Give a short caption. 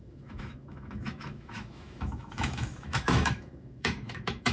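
Phillips screwdriver loosening the screws that hold a desktop CPU cooler's heatsink to the motherboard.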